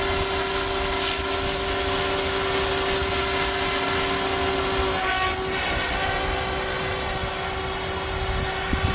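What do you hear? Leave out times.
Align T-Rex 500 electric RC helicopter in flight: a steady pitched whine from its motor and rotors that shifts in pitch several times as it flies aerobatics.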